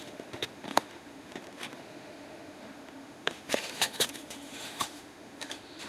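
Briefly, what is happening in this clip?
Small card box being handled and opened by hand: its flaps and card rustle, scrape and click in several bursts, over a faint steady hum.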